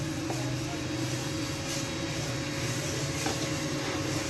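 A steady low hum, like a motor or electrical appliance running.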